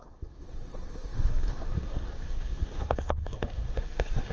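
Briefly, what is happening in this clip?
River water splashing and sloshing around a camera at the surface.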